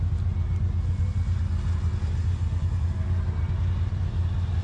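ATV engine running steadily at low revs, with a deep, even drone and no revving up or down.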